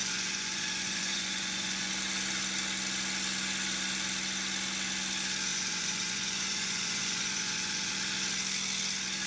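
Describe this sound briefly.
P-51 Mustang's Merlin V12 engine and propeller running steadily in flight, heard from inside the cockpit as a constant deep hum over a haze of rushing air.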